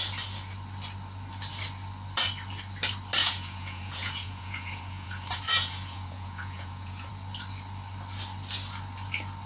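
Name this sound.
spoon and bowl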